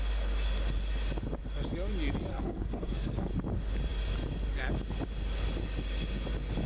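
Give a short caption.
Two Class 90 electric locomotives, DB Schenker 90036 hauling 90024, rolling slowly through pointwork with their wheels squealing against the rails on the curves.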